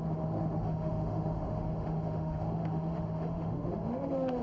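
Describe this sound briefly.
Dirt-track race car's engine running loud and steady at a near-constant pitch, heard from inside the cockpit, with a few faint rising whines of other cars going by.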